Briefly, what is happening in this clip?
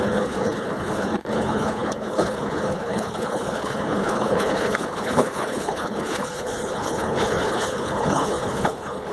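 Diesel engine of a truck-mounted forestry crane running steadily to drive its hydraulics as the grapple handles logs.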